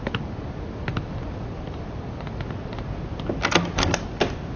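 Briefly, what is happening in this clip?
Scattered clicks and light knocks of a wooden case being handled and its metal catches worked.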